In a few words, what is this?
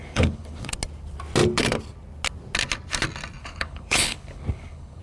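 rifle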